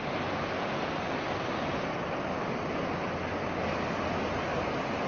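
Whitewater rapids of the Niagara River rushing steadily, a dense even hiss of fast-moving water.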